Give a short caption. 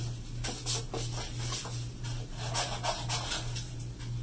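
Scissors snipping through construction paper, with the paper rustling as it is handled; faint.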